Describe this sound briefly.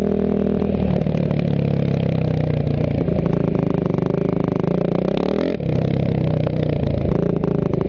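Yamaha WR450F dirt bike's single-cylinder four-stroke engine running close up under the rider.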